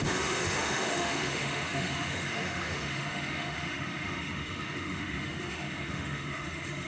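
Steady hum and hiss of factory ventilation and machinery, with one short knock just after the start; the level eases off slightly.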